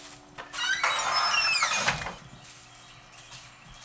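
Wooden shop door squealing on its hinges as it is pushed open: one high, downward-sliding squeak lasting about a second, starting about a second in.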